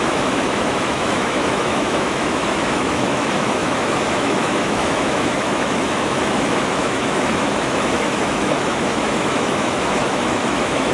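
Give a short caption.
River rapids rushing steadily over rocks and boulders: a loud, even sound of white water.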